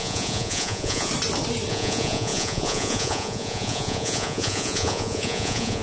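JUKI LK-1903AN button sewer with automatic feeder and button indexer working: short hissing air bursts and clicks from its pneumatic clamp and feed, over a steady hum.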